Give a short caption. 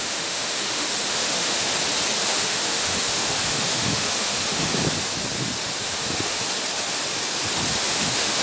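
Tall waterfall pouring onto rocks: a loud, steady rush of falling water.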